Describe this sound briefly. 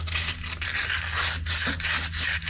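Rust being scrubbed by hand off a steel trailer-hitch pin: repeated short abrasive strokes.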